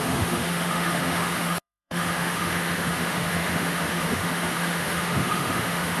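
A steady machine hum over an even hiss, cut by a brief total dropout about two seconds in.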